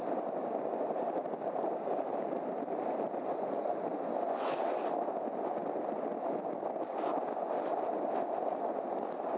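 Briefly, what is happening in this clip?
Steady rush of wind and road noise while riding a Honda CBR250R motorcycle at speed, with a few faint brief knocks.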